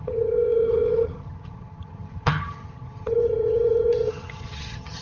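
Telephone ringback tone of an outgoing call: two steady one-second rings about three seconds apart while the call waits to be answered. A sharp click falls between the two rings.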